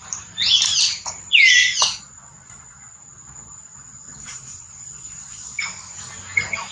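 A newborn long-tailed macaque giving two short high-pitched squeaks, about a half and one and a half seconds in, the second sliding down in pitch. A thin steady high whine runs underneath, with a few faint clicks later on.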